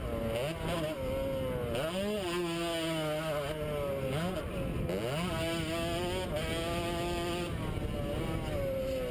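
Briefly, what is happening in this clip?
Small-capacity two-stroke motocross bike engine revving up and falling back again and again as the rider accelerates and shuts off around a dirt track. It is heard from a helmet camera, with wind noise over the microphone.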